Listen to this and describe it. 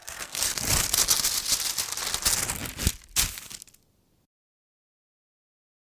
Sound effects > Objects / House appliances
baking-paper-removing
A baking paper being removed from a baking tray. Recorded with Zoom H6 and SGH-6 Shotgun mic capsule.